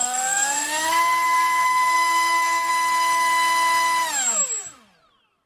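MultiStar V-Spec 2205 2350kv brushless motor spinning a 5x4 glass-nylon propeller on a 3-cell battery during a thrust test. Its whine rises as the throttle climbs, holds steady at full throttle for about three seconds, then falls as it spins down and stops about four and a half seconds in.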